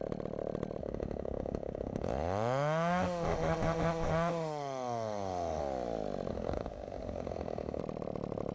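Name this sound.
chainsaw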